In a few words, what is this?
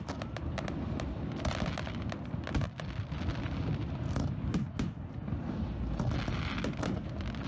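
fireworks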